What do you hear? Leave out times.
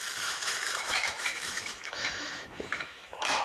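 Plastic rustling and crinkling as the parts of a plastic rotary drum vegetable grater are handled.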